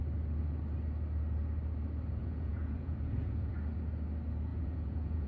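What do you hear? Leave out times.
Outdoor background noise: a steady low rumble under an even hiss.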